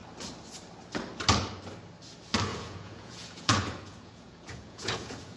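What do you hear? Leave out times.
Basketball bouncing on a concrete court and striking the rim and backboard.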